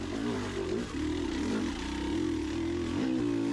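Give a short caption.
Off-road motorcycle engine running under way, its pitch rising and falling with the throttle.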